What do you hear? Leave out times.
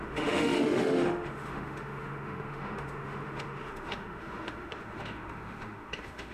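Close-miked eating: chewing and small clicks of rice and gondre greens.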